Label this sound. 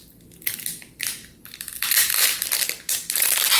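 foil wrapper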